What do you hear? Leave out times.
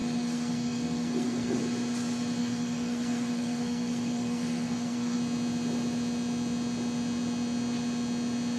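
Steady electrical mains hum: one low tone held unchanged, faint, with a weaker tone above it.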